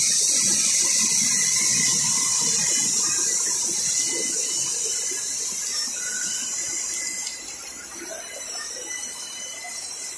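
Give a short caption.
Machinery of a running EPDM rubber extrusion and microwave vulcanization line.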